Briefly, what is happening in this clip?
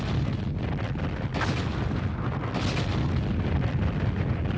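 Space Shuttle liftoff: the solid rocket boosters firing in a deep, continuous roaring rumble, with a few brief crackling flares.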